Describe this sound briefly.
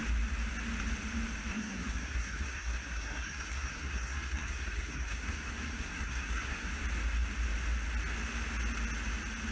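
Car driving on a wet country lane, heard from inside the cabin.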